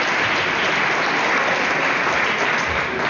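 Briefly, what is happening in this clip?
Audience applauding in a large hall, steady dense clapping.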